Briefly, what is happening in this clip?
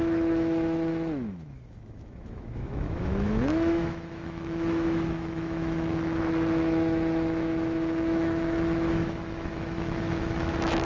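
Brushless electric motor and propeller of a HobbyZone Super Cub RC plane whining steadily in flight, heard from on board with a steady rush of air.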